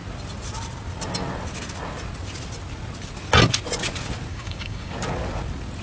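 A steel cleaver knocks down once, sharp and loud, onto a plastic cutting board a little past halfway, followed by a couple of lighter taps. Around it are faint soft sounds of a knife slicing into tomato.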